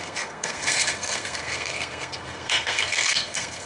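Hands shuffling through a stack of small card tags and paper envelopes: papery rustling and scraping in short bursts, loudest in a cluster a little under three seconds in.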